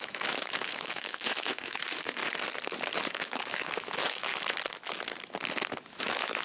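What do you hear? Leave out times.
Plastic packaging crinkled and scrunched by hand, a continuous dense crackle with a few brief pauses.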